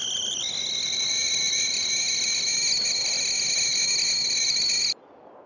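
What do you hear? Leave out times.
Stovetop whistling kettle coming to the boil.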